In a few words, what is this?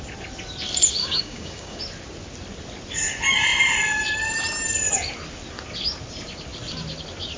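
rooster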